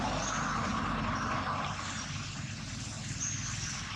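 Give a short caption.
Outdoor ambience.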